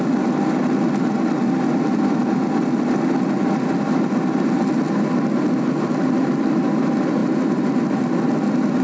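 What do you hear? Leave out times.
Steady drone of a jet airliner's engines and rushing air heard inside the passenger cabin in cruise, with a constant higher hum running through it.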